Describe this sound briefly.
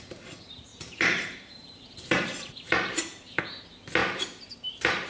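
Kitchen knife chopping on a wooden cutting board.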